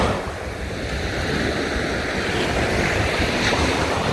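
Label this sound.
ocean waves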